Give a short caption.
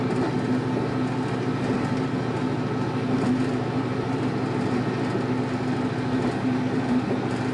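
Sanriku Railway diesel railcar under way, heard from inside the car: a steady engine drone mixed with the running noise of the wheels on the rails.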